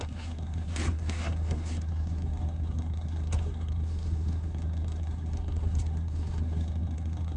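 A steady low hum, with a few light clicks and rustles of small things being handled.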